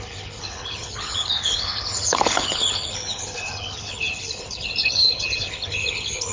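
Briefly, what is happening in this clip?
Birds chirping and singing continuously in a background ambience.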